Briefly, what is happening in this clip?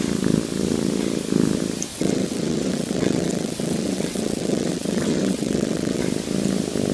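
Siamese kitten purring steadily, a continuous pulsing purr.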